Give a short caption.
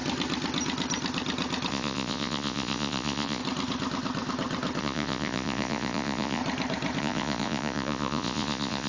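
Motorcycle engine running steadily while riding at an even, low speed: a continuous low drone of closely spaced exhaust pulses.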